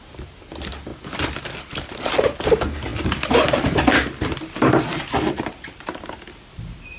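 A cardboard toy box with a clear plastic window being turned over in the hands: scattered rustles, taps and crinkles of card and plastic, the loudest about three and a half and four and a half seconds in, dying away near the end.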